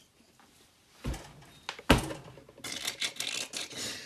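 Two dull thumps under a second apart, then a stretch of light clattering and rustling as things are handled on a hard surface.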